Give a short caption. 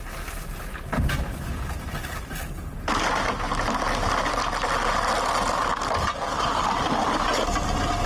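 A car rolling slowly on a wheel wrapped in cola-filled plastic bottles, the bottles rumbling and crunching over the asphalt.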